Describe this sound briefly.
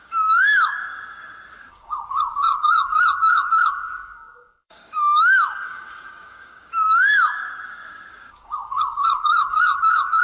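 Police siren.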